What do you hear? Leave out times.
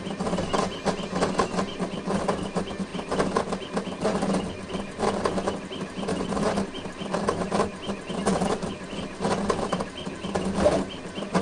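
Voron 0 CoreXY 3D printer running a high-speed print at about 350 mm/s with 150k acceleration: its stepper motors buzz and chatter without a break as the toolhead darts and reverses, over a steady hum.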